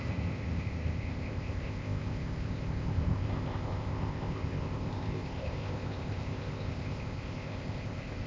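Scania R124 470 truck's 12-litre inline-six diesel idling steadily, a low even rumble heard from inside the cab.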